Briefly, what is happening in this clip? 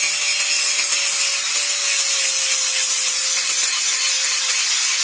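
Bosch angle grinder grinding the steel blade of an old knife, a steady high grinding with a held motor tone.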